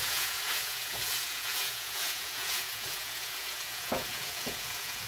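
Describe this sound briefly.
Marinated beef strips searing in hot olive oil in a nonstick skillet: a steady sizzle.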